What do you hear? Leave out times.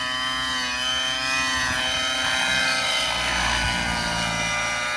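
Synergy N5C nitro RC helicopter with an OS 55HZR two-stroke glow engine flying: a steady engine and rotor whine whose pitch swoops up and down again and again as it manoeuvres.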